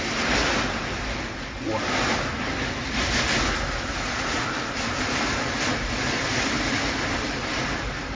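Storm wind of about 40 miles an hour with heavy rain, a steady rushing that swells and eases with the gusts.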